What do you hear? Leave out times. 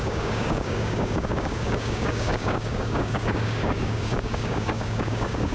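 Motorboat running steadily over open water: a constant low engine drone under heavy wind buffeting on the microphone, with water rushing past the hull.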